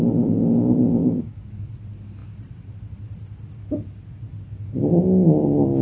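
Domestic cats mating: a long, low, wavering yowl that stops about a second in, and a second one starting about four and a half seconds in. A steady high-pitched tone runs underneath.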